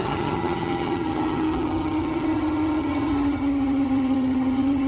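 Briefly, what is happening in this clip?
Racing motorcycle engine held at high revs, heard from a camera mounted on the bike.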